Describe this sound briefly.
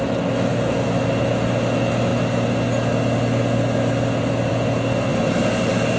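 Diesel engines of heavy farm machinery running steadily: a John Deere 2266 Extra combine harvester working corn and an MTZ tractor with a trailer.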